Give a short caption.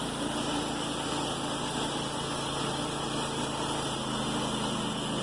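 Wood-Mizer LT35 portable band sawmill's engine running steadily.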